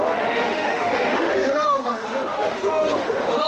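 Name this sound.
crowd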